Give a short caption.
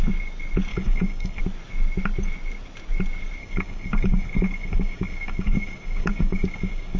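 Mountain bike rolling over a bumpy grass-and-dirt singletrack: frequent irregular knocks and rattles over a steady low rumble, with a faint steady high tone throughout.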